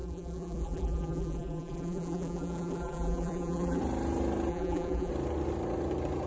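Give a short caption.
Full-track swamp buggy's 540 Merlin big-block V8 running hard under load.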